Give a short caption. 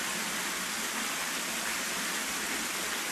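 Steady, unbroken rushing hiss like running or falling water, with no change in level or character.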